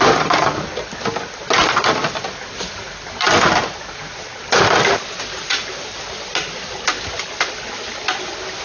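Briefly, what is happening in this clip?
Dry bamboo stalks and leaves knocking and crackling underfoot and under a pole as someone works through a heap of cut bamboo: a run of sharp clicks.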